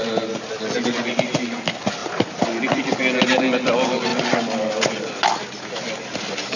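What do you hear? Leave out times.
Voices talking.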